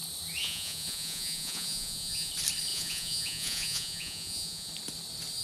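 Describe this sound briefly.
Steady high-pitched insect chorus, with scattered light clicks and rustles from camera gear being handled in a bag.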